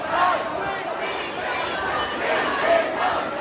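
A large crowd of protesters shouting together, many voices overlapping, with single raised shouts standing out above the mass.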